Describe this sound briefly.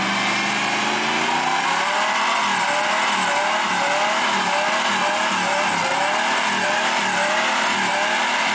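Pickup truck engine idling with a few short revs.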